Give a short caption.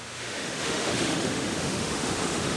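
Ocean surf breaking and washing up the beach.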